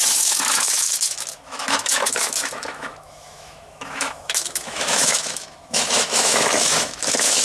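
Washed pebbles poured out of a bucket onto a gravel strip, rattling and clattering in several pours with a short pause near the middle.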